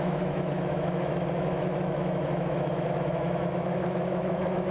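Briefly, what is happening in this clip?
DJI Phantom quadcopter's motors and propellers buzzing in flight, heard close up from the camera on board.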